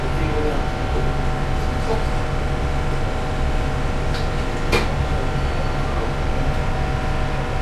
chome asakusa, tokyo - noodle soup restaurant
noodle soup in process of preparation